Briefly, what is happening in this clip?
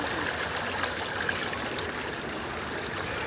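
Shallow seawater washing over pebbles and around boulders at the water's edge: a steady rush and trickle.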